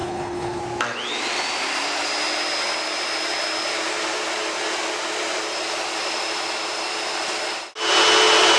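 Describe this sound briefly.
Electric router and saw motors of an automated tube-cutting machine, run alongside a dust-collection vacuum.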